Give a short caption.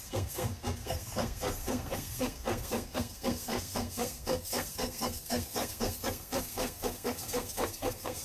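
Hunslet narrow-gauge steam locomotive chuffing past at low speed.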